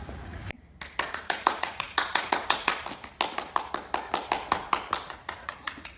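A rapid, fairly even series of sharp clicks, about six or seven a second, starting about half a second in after a short stretch of low background noise.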